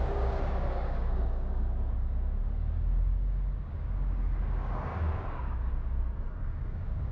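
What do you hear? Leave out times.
Truck cab interior.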